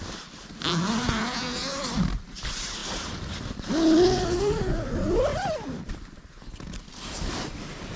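A zipper being pulled in two long strokes, the first about half a second in and the second near the middle, each with a whirring pitch that rises and falls with the speed of the pull, followed by a few shorter rustling tugs.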